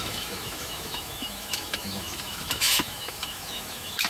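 Birds chirping at dawn over a faint steady hiss of open country, with a short rushing burst of noise about three seconds in and a sharp, louder burst near the end.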